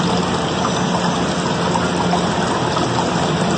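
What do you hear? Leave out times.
Water trickling steadily from a small rock fountain, with a faint low hum underneath.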